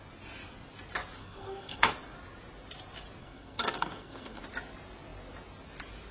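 Blocks of a Tetris stackable LED lamp clicking and knocking together and on the desk as they are fitted into place: scattered sharp clicks, the loudest about two seconds in and a quick cluster near four seconds.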